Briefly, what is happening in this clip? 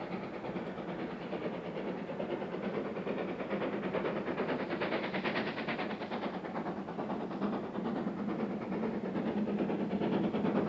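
Great Western Railway Castle class 4-6-0 steam locomotive Nunney Castle working a loaded test train up a steep bank.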